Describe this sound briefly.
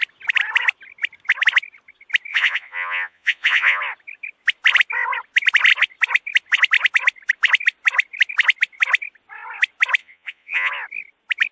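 Quail calling: a dense, nearly unbroken run of short, sharp chirping notes with only brief pauses, the kind of call played to lure quail for hunting.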